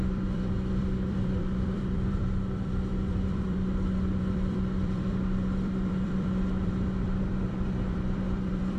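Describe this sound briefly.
Jet ski engine running at a steady, unchanging pitch, held at constant throttle, with a rough rushing noise beneath it.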